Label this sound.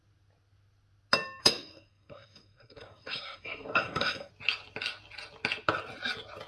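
utensil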